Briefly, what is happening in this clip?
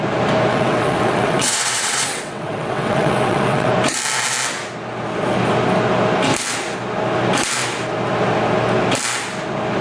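Welder laying a series of tack welds on a steel patch panel.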